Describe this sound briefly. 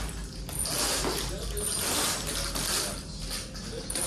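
Roller window shades being raised by hand.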